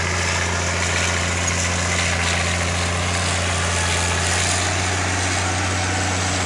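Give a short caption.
Caterpillar D6 bulldozer's diesel engine running loud and steady while the dozer pushes dirt with its blade.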